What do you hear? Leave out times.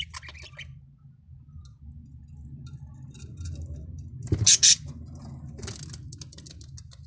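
Budgerigar nestlings shuffling in the nest box, with scratchy clicks and rustles from claws and pin feathers on the floor.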